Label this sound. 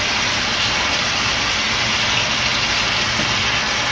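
faucet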